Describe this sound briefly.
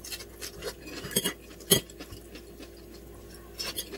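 A metal fork clinking and scraping against a ceramic bowl in irregular bursts of sharp clicks, with a short ring after some of them, as forkfuls of sautéed cabbage are picked up, with chewing between bites.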